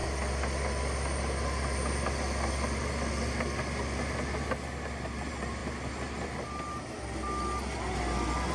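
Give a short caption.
Heavy diesel engine of earthmoving machinery running steadily under load.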